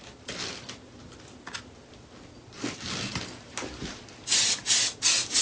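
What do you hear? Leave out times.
Teasing comb rasping through long hair in repeated short back-combing strokes.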